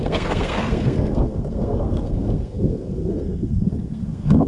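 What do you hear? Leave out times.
Wind buffeting the microphone and water lapping around a float tube.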